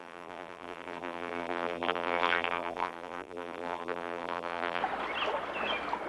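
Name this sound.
stream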